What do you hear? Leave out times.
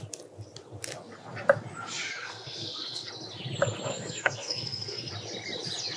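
Knife slicing radishes on a wooden cutting board, a few scattered sharp knocks of the blade on the board.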